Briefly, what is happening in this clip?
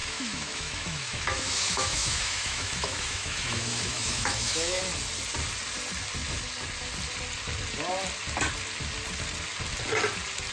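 Vegetables (pumpkin, long beans, tomato) sizzling in a hot pan as they are stir-fried.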